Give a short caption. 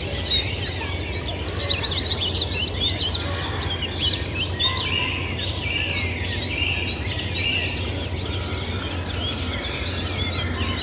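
A chorus of many birds chirping and singing at once.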